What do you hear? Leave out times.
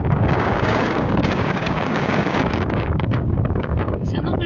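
Blustery wind buffeting the phone's microphone.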